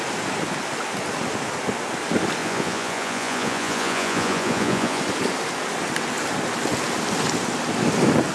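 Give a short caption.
Wind buffeting the microphone over choppy water sloshing and lapping, a steady rushing noise.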